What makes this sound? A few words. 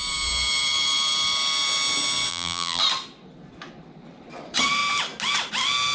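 power tilt motor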